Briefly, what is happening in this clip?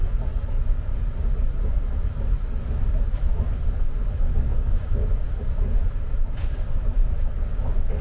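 Rokko Liner rubber-tyred automated people mover running along its guideway, heard from inside the car: a steady low rumble.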